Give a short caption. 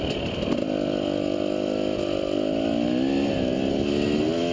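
Dirt bike engine under way, its pitch climbing in several long rising pulls and holding steady in between as the rider works the throttle through the gears. Heavy wind and rumble on the onboard camera run underneath.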